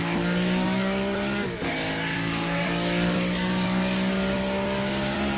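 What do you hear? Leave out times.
Ferrari 275 GTB's V12 engine under hard acceleration. Its pitch climbs through each gear.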